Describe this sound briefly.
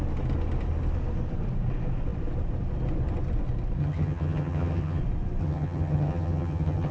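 Diesel engine of a Mack Granite snowplow truck droning steadily under load, heard from inside the cab, along with the noise of the plow pushing snow.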